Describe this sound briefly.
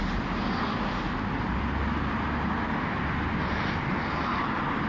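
Steady hum of city road traffic.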